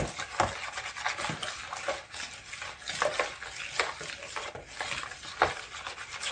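Metal spoon stirring fresh yeast and sugar into lukewarm water in a plastic bowl, with faint, irregular scrapes and light clicks against the bowl.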